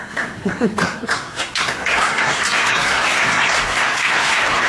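Audience applause: a few scattered claps at first, swelling about two seconds in into full, steady clapping from the room.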